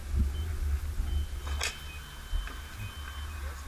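Fuel pump keypad beeping as buttons are pressed: a few short high beeps and one longer steady beep lasting about two seconds, with a sharp click just before the two-second mark, over a low rumble.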